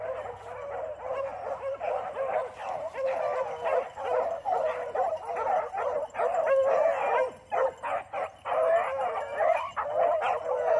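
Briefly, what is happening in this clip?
A pack of beagles baying and yelping together on a rabbit's scent trail, many voices overlapping without a break.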